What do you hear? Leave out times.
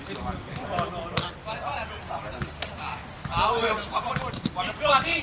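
Footballs being kicked and bouncing on a grass pitch: scattered sharp thuds throughout, with players' and coaches' shouts and calls in the background.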